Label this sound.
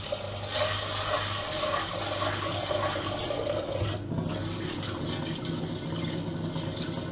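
water tap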